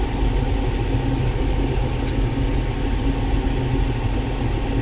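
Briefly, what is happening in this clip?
Steady noise of running machinery: a low hum under an even rushing hiss.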